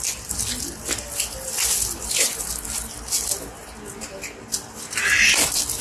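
Crinkling and tearing of a small plastic packet being handled, in a run of short crackles, with a few louder rasping sounds in the last two seconds.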